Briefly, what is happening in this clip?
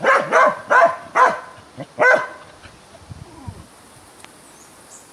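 A dog barking.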